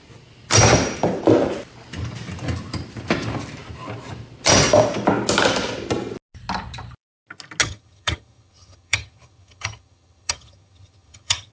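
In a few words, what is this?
screwdriver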